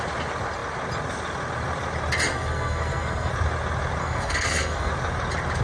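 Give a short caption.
1983 John Deere 8650's turbocharged six-cylinder diesel engine running steadily at a low, even rumble.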